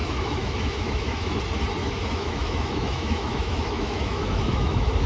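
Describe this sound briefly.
Intermodal freight train of container flat wagons rolling past close by at speed: a steady rush and rumble of steel wheels on rail.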